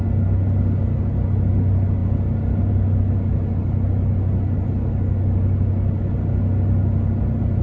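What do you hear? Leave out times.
1993 Ford Bronco Eddie Bauer's engine fast-idling steadily at about 1,300 rpm on a cold start, heard from inside the cab as a low, even running sound.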